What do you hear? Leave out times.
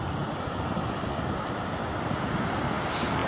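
Steady rushing of breaking surf mixed with wind buffeting the microphone, slowly growing louder.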